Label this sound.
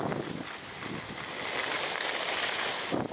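wind noise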